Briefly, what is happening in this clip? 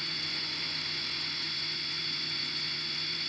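Align T-Rex 600 Pro RC helicopter heard from a camera on its own airframe: a loud drive whine and rotor noise.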